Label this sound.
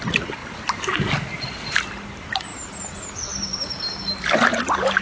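water splashing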